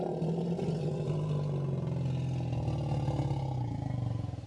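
Asian elephant giving a long, loud, low rumbling call whose pitch sags slowly for about four seconds before it stops near the end.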